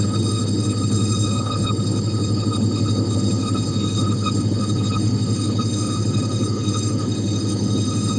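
Data-centre machinery running as a steady, loud drone: cooling and server fans making a deep hum, with several thin, high, steady whining tones on top.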